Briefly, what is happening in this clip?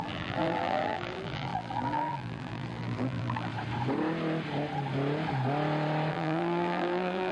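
Rally car engines revving hard, their pitch climbing and dropping through gear changes as several cars in turn slide past on a loose gravel course, with the hiss of tyres scrabbling on the gravel.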